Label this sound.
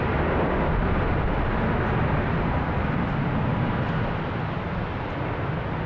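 jet airliner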